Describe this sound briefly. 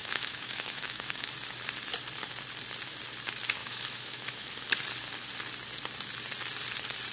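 Chicken skewers sizzling and crackling on a hot electric grill plate, a steady hiss with many small pops, over a steady low hum.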